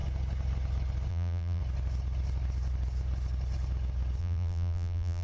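1977 Chevrolet K10 pickup's engine running steadily at low speed, heard inside the cab as the truck creeps along, growing a little louder near the end.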